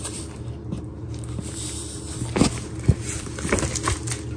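Caster sugar tipped from its paper bag into a glass bowl on kitchen scales: a soft pouring hiss and paper-bag crinkling, with a few light clicks and taps in the second half over a low steady hum.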